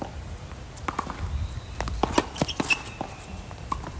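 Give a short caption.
Tennis rally on a hard court.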